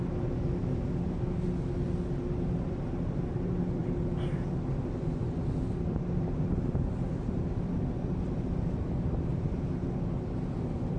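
Steady low hum of a large car ferry's engines and shipboard machinery, heard from the open deck, with wind noise on the microphone.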